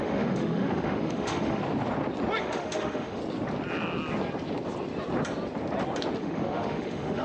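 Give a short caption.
Wind buffeting the microphone, with players' voices and shouts.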